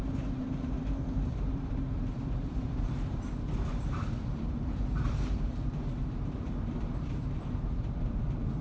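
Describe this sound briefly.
ADL Enviro200 single-deck bus engine heard from inside the passenger saloon, pulling hard with its note slowly climbing.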